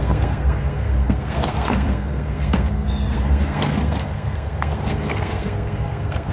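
A hoe scraping and knocking through wet bagged concrete mix in a plastic tub, working dry mix up from the bottom: irregular scrapes and clunks. A low, steady hum runs underneath.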